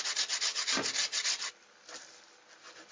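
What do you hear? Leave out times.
Kitchen knife cutting daikon radish into thin strips on a cutting board: separate crisp cuts and taps.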